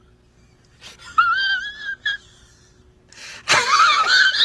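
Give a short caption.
A man's high-pitched, wavering crying wail, coming in three drawn-out spells with short silent gaps between them.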